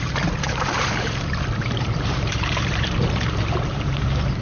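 A hooked striped bass splashing and thrashing at the water's surface beside the boat, with water trickling and a few sharp clicks. A steady low hum runs underneath.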